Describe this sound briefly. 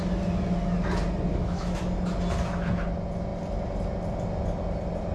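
Singapore MRT train running in the tunnel: a steady low hum from the traction motors and wheels.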